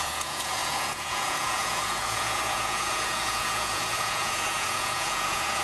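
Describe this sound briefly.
Gas torch flame burning with a steady roar while it heats a large copper pipe fitting for soldering, the joint not yet hot enough to melt the solder.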